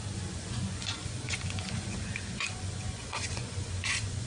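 Cleaver knocking on a wooden cutting board a few times while slicing limes, the loudest knock about two and a half seconds in. A short scrape near the end as the cleaver pushes chopped greens onto a plate.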